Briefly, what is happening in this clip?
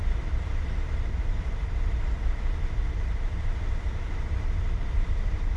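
Steady low rumble of a ship's running machinery, with a faint steady high tone above it.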